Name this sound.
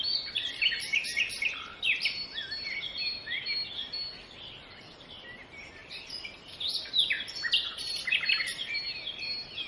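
songbird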